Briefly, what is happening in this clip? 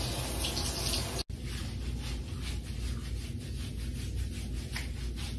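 Handheld shower spraying water steadily onto a dog in a bathtub.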